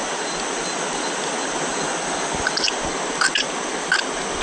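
Steady rush of river water, with a handful of short, sharp clicks in the second half.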